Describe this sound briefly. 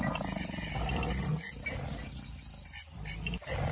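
Tiger snarling and growling.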